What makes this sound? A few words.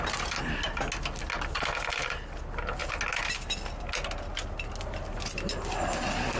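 metal clinking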